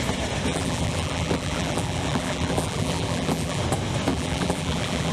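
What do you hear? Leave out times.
Long freight train of open wagons rolling past at speed, the wheels clattering steadily over the rail joints.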